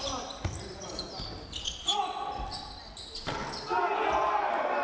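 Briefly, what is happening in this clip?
Live court sound of a basketball game in a sparsely filled hall: the ball bouncing on the hardwood floor and players' voices calling out, with the sound changing abruptly at each cut between clips.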